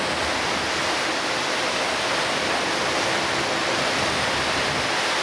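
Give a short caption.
Loud, steady rushing hiss of heavy rain and wet-road spray around a moving Hino Selega HD coach, with a low rumble that comes and goes underneath.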